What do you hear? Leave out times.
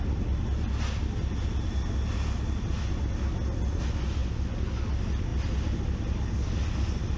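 Loud, steady low rumble of a tuna purse-seine ship under way at sea: engine, wake and wind on the microphone.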